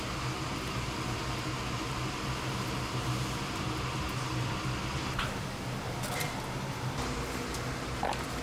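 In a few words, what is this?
food handling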